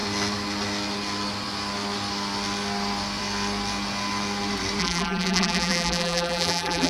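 Electric mixer grinder running steadily while grinding tomatoes, a steady motor hum whose pitch shifts slightly about five seconds in.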